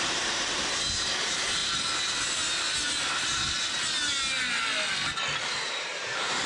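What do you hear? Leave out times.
Makita circular saw running and cutting through frozen moose ribs, meat and bone, in one long steady cut.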